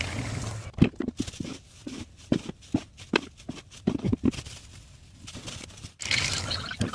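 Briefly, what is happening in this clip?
Electric paper shredder running with a low hum while a sheet is fed in.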